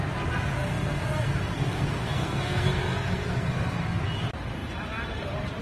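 Street ambience: a steady low traffic rumble with the voices of a crowd talking in the distance. A brief dropout near the end, where the sound cuts to another shot.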